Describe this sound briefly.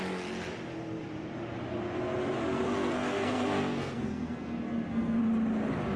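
Supermodified race cars' V8 engines running at speed on the track, loud and continuous, the engine note rising and falling as the cars pass and lift through the turns.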